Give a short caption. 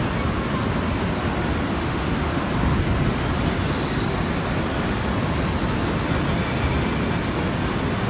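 Steady rushing-water noise of an indoor water park's lazy river and water features, an even din with no distinct events.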